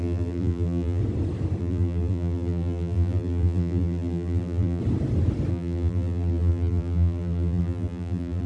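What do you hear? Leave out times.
Thai ordinary passenger train rolling along a station platform, heard from a carriage window: a steady, loud low rumble of wheels and running gear.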